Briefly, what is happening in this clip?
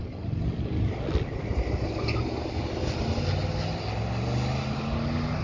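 A Chevrolet pickup and a red car launching on a drag strip, their engines revving up hard as they pull away.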